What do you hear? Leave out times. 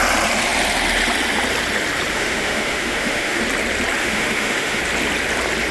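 Nabão River water running over rocks: a steady rushing stream.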